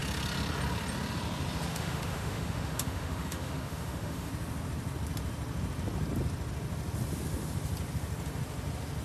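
Steady low rumble of traffic noise, with several sharp metallic clicks of tongs against the wire grill rack.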